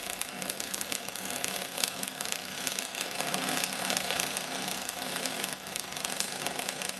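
MIG welding arc from an Everlast Cyclone 262 welder laying a continuous bead, crackling steadily with no break.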